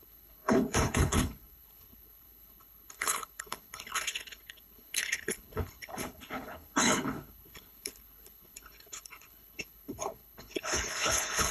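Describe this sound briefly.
A utensil stirring spaghetti and raw egg in a nonstick frying pan. First come scattered clicks and knocks against the pan.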